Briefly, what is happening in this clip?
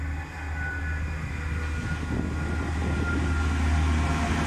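A lone diesel locomotive running light through a station.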